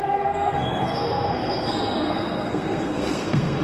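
Steady din of an indoor floorball game in a sports hall. A held tone runs through the first two-thirds or so, with short high squeaks and a single thump about three and a half seconds in.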